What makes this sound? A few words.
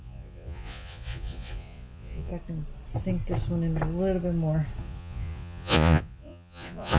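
cordless drill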